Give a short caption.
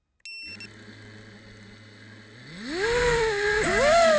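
A small racing quadcopter's brushless motors and propellers: after a short beep the motors spin slowly with a low hum.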